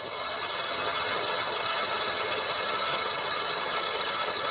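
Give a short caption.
Laser engraving machine working on a titanium knife grip: a steady high hiss with several steady tones.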